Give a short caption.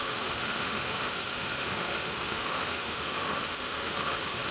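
Race power boat's engine running at a steady pitch while under way, with a dense rush of wind and water noise over it.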